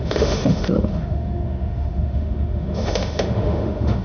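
Wooden drawer being moved by hand, making two brief scraping, creaking slides with small knocks: one about half a second in and another near the three-second mark.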